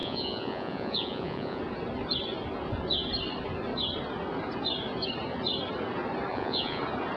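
A small bird chirping repeatedly, short high chirps coming irregularly about once a second, over a steady hum of street noise.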